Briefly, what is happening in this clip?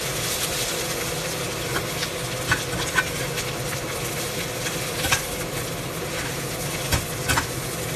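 Bubble and squeak (mashed potato and Brussels sprouts) frying in a hot spun iron pan with a steady sizzle. Scattered short scrapes and taps come from a metal slotted spatula turning the mix.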